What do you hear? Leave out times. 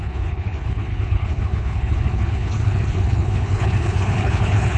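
Norfolk Southern freight trains rolling past close by, a manifest of boxcars and tank cars and a double-stack intermodal.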